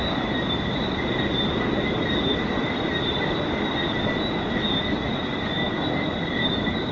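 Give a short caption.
Tropical night chorus: a steady, high-pitched calling made up of two level tones, over a low, even rush of noise.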